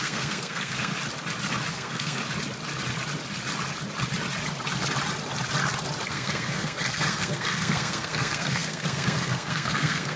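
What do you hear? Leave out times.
Old Magic Chef top-load washer agitating: water and clothes sloshing in the tub over a steady low hum from the machine, continuous and even.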